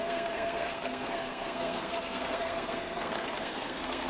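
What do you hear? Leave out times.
Mazda CX-3's electric radiator cooling fan motor running under the bonnet, a steady rushing noise with one constant tone over it. This is the noisy fan motor the car was brought in for, which makes a racket whenever the engine is started.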